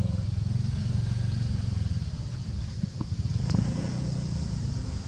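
Motorcycle engine idling with a steady low throb, with a couple of light knocks about three seconds in.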